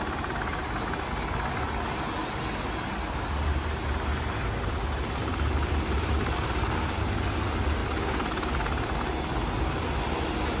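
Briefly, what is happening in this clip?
Black Hawk helicopter running on the ground with its rotors turning.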